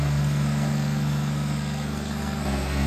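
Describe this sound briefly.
1949 Farmall M tractor's four-cylinder gasoline engine running just after starting, holding a steady idle, its speed rising and easing slightly a few times.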